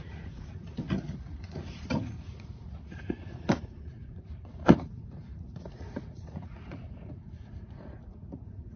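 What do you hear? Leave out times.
Scattered knocks, clicks and rubbing of packaging being handled while a box is unpacked.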